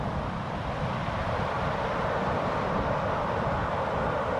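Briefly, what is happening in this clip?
Rough surf breaking and washing up a pebble beach: a steady rush of waves, with wind buffeting the microphone.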